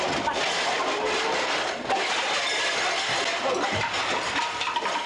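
A noisy scuffle: voices shouting over one another amid clattering and rustling, on rough, hissy old tape sound. It gives way to a steady hiss near the end.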